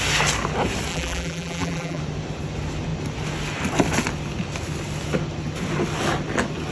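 Sudsy bleach water being worked by hand: a steady wet sloshing hiss with a few scattered squelches and clicks, the loudest about four seconds in.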